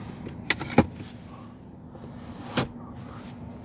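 Sharp plastic clicks and knocks from a rear-seat armrest's one-touch cup holder being handled, the loudest click about a second in and another near three seconds.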